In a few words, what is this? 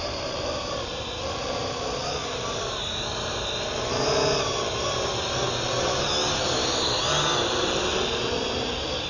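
quadcopter drone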